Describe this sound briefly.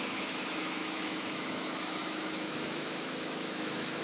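Plastic crusher (granulator) driven by a 37 kW electric motor, running and cutting up a roll of plastic sheet fed into its hopper.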